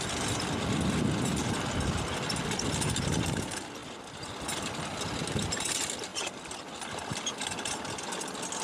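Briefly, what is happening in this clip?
Pedal go-kart coasting fast down a steep dirt and gravel track.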